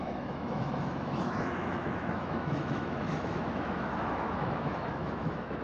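Amtrak California bilevel passenger coaches rolling past on the track: a steady rumble and rush of steel wheels on rail.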